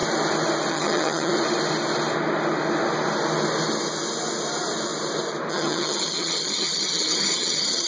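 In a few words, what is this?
snake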